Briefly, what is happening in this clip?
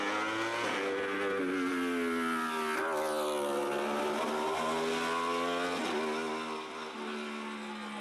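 Sports prototype race car's engine at full throttle on a hill climb, its pitch climbing and dropping again and again as it revs out and changes gear.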